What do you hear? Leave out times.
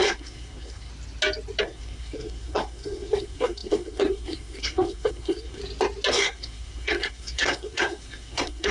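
A metal spoon scraping and clinking irregularly against a large aluminium pot while sliced onions browning in oil are stirred.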